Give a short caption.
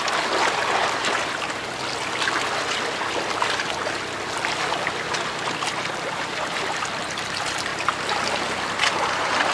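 Small sea waves lapping and splashing against shore rocks, a steady wash that swells and eases, with small splashes and clicks of water in among it.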